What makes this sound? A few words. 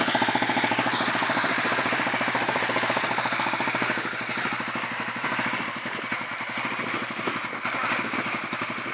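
ATV engine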